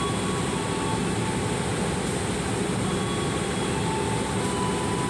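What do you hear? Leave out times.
A diesel-electric locomotive idling steadily at a standstill, a continuous engine drone that does not rise or fall. Short, faint tones at several different pitches come and go over it.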